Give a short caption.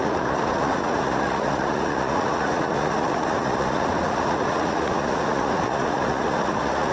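Steady rush of whitewater pouring over a river ledge, churning without a break.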